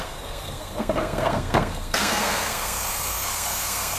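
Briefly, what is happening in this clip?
Aerosol cleaner sprayed onto a greasy gearbox housing.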